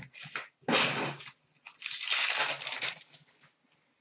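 A trading card pack's wrapper torn open and crinkled: a few light clicks, then a short rustle about half a second in and a longer crinkling rustle from about one and a half seconds in.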